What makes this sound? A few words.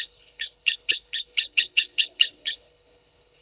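lapwing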